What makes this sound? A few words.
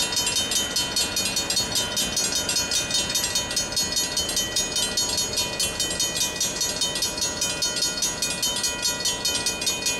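crossing bell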